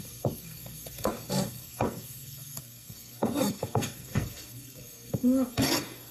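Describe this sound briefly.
Santoku knife chopping bok choy stems on a wooden cutting board.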